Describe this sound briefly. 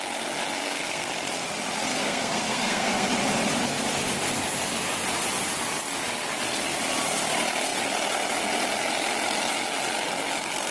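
A pack of quarter midget race cars circling a small oval, their small single-cylinder engines buzzing together in a steady drone, with the pitch rising and falling as cars pass.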